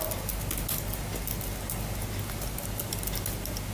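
Typing on a laptop keyboard: faint, irregular keystrokes, one slightly louder about a second in, over a low steady hum.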